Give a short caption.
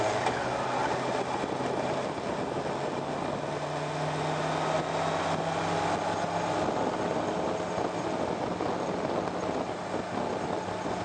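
Motorcycle engine heard from on board while riding at speed, its pitch climbing under acceleration and dropping back several times, with a steady rush of wind over the microphone.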